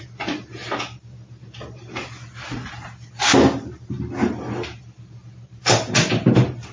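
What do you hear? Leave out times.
Wooden bed-frame parts knocking, clunking and scraping as they are handled and fitted together during assembly, in irregular strikes with pauses between.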